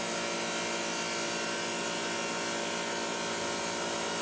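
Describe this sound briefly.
Dry-process stone V-groover running, its saw motor and dust extraction making a steady whine over a hiss.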